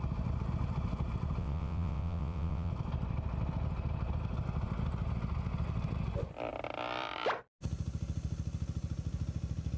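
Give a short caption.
Harley-Davidson Iron 883's air-cooled Evolution V-twin idling with a steady low, rapid thumping.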